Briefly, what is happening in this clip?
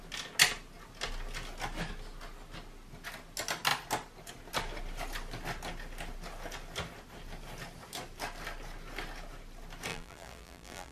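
Irregular clicks, taps and scrapes of hands and a screwdriver working inside the opened chassis of a Sony CMT-CP33MD micro hi-fi, undoing the screws that hold the cassette mechanism.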